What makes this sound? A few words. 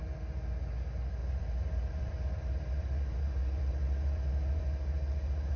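locomotive engine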